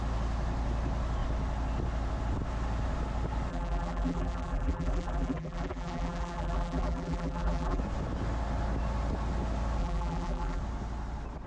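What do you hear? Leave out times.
A riverboat's engine drones steadily under way, over a steady rush of wind and water past the hull.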